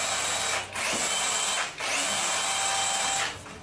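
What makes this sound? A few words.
cordless drill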